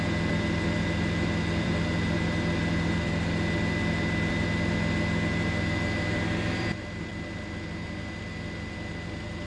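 Steady drone of a helicopter's engine and rotor, heard from the aircraft carrying the camera; it drops suddenly in level about six and a half seconds in and carries on quieter.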